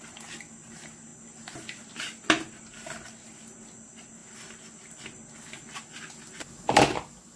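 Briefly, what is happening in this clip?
Kitchen food-prep handling: hands working raw chicken in a steel bowl and a knife trimming vegetables, giving scattered light clicks and knocks.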